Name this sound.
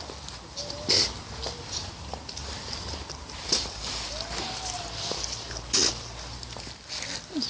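voices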